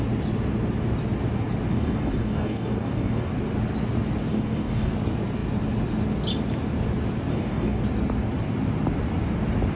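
City street traffic noise: a steady low rumble with a constant low hum, and a brief high chirp about two-thirds of the way in.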